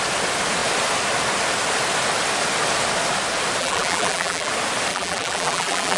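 Fast-flowing river running over rapids: a steady, even rush of water.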